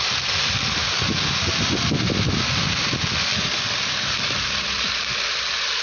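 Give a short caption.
Shredded fresh cabbage sizzling with a steady hiss as it lands in a hot cast-iron kazan of frying sauerkraut.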